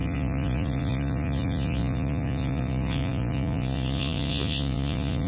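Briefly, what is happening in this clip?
Hot air rework gun blowing steadily onto a router circuit board to dry cleaning thinner, a continuous hiss over a low electrical hum.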